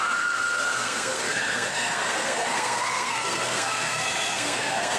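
Water gushing steadily out of the end of a water slide and splashing into the pool, with faint voices in the background.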